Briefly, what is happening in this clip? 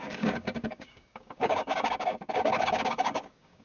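Hand-tool bench work on a padauk block: a run of knocks and clicks as the wood and tools are handled on the workbench.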